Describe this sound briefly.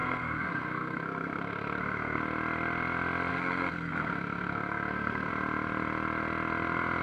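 Royal Enfield Bullet 350's single-cylinder four-stroke engine running steadily at speed, heard from on the bike.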